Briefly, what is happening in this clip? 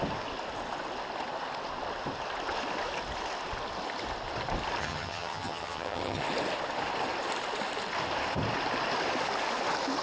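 Fast river current rushing through shallow riffles around a canoe: a steady hiss of moving water.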